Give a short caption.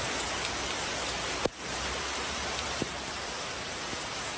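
Steady rush of heavy storm rain and wind.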